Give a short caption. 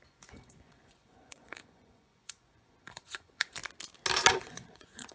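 Foil wrapper of a stubborn Pokémon trading card booster pack crinkling and rustling as it is worked at, with scattered small clicks.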